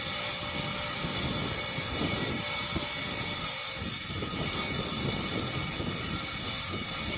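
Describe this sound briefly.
Harbor Freight electric tile saw running with a steady high-pitched whine, its blade cutting rock.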